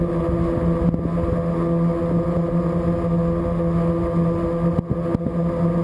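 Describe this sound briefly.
Multirotor drone's electric motors and propellers running steadily at one unchanging pitch, a buzzing hum with a rush of air.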